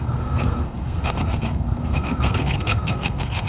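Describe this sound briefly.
A multitool's metal file scraping irregularly against the electrical contacts of a well pump's pressure switch, with small sharp clicks among the strokes. The contacts are being filed clean because a bad contact kept the switch from closing and starting the pump.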